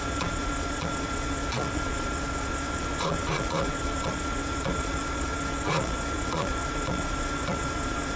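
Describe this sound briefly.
IBM PCjr booting.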